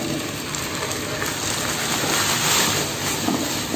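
Cauliflower florets frying in hot oil with onions and green chillies in a nonstick pan: a steady sizzle that swells a little about halfway through.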